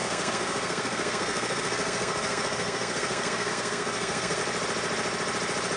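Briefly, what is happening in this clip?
A machine running steadily with a fast, even vibrating rattle and a drone of several fixed tones. It does not change.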